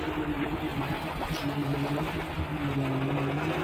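Komatsu PC200 hydraulic excavator's diesel engine running, a steady low drone that wavers a little in pitch.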